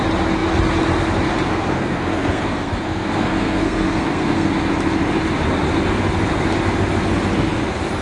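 Drilling rig machinery running: a steady mechanical drone with low hums and a humming tone that fades in and out a few times.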